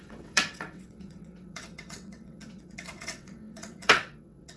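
Sharp metal clicks and clacks of pliers gripping and turning a small nut on an electric scooter's front fork, irregular, the loudest about four seconds in. The sound cuts off just before the end.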